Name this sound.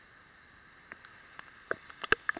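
waterfall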